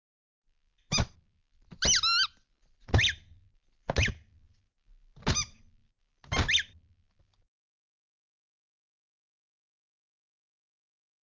Sound effects > Human sounds and actions
FX Footsteps Giant Clown 01
Here comes the giant clown!
clown, foley, footsteps, shoes, squeak